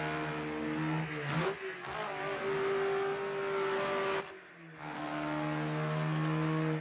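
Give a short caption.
The engine of the racing car Il Tempo Gigante running at speed with a steady, high hum.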